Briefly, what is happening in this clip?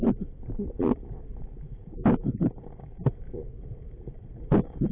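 Muffled underwater noise picked up by a camera mounted on a speargun: a steady low rumble of water moving past, broken by scattered sharp knocks and clicks from the gun and the camera housing.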